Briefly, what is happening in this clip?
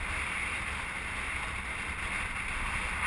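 Steady rush of wind noise on the microphone over a low rumble.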